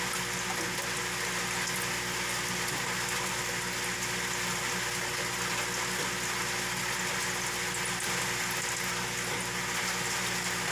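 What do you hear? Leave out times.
Saltwater aquarium's pump and water circulation running steadily: a constant hum with an even wash of moving water and scattered faint ticks.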